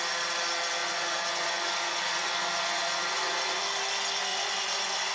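Arena crowd cheering and making noise, a loud continuous roar with a few steady droning tones underneath.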